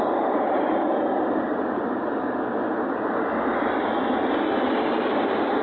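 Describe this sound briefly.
Steady rushing road noise of a vehicle on the move, tyres and wind, with no distinct engine note.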